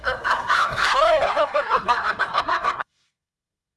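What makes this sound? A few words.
laughter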